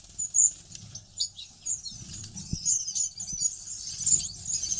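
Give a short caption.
Gouldian finches chirping.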